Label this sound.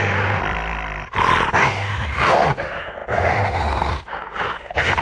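dog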